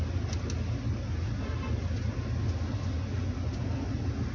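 A steady low hum over a constant background noise, with a couple of faint clicks about half a second in.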